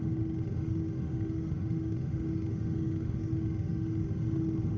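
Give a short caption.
Cabin noise of a Boeing 737 airliner climbing out after take-off: a steady low rumble of engine and airflow, with a prominent hum that throbs in a regular rhythm.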